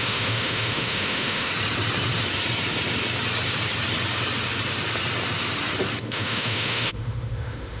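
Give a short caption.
A few light taps and clicks.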